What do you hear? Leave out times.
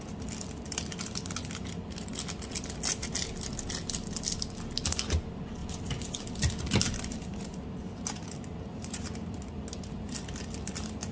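Thin clear plastic treat bags crinkling and rustling as butter bars are slid into them one after another, with many small clicks and crackles.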